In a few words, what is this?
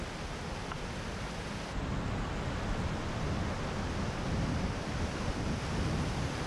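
creek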